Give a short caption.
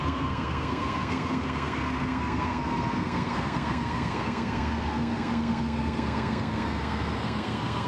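A pair of BNSF diesel locomotives, led by GE ES44DC 7755, approaching and passing with their engine drone. It grows steadily louder, and its pitch dips as the units go by. Freight cars follow, rolling past with steady wheel-on-rail rumble and clatter.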